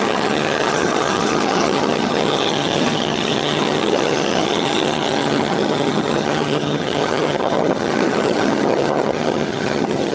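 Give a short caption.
Narrow-gauge Kalka–Shimla toy train running, heard from inside an open-windowed carriage: a steady rumble and clatter of wheels on the rails.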